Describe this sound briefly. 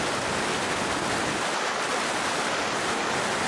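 Large waterfall in flood, muddy water pouring over a wide rock ledge: a loud, steady rushing sound.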